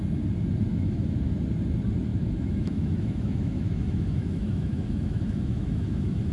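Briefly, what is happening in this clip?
Steady low roar of jet engines and airflow heard inside the cabin of a Southwest Airlines Boeing 737 on descent, from a window seat over the wing.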